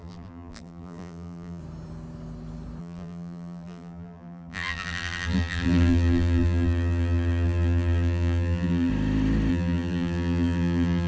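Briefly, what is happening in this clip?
Yamaha YZF-R6 inline-four sportbike engine through an aftermarket SC-Project exhaust, started up: after a quieter low hum.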